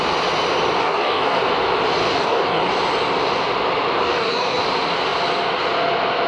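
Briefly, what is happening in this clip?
Bucharest Metro M5 train running through a tunnel, heard from inside the car: a loud, steady rush of wheels and running gear.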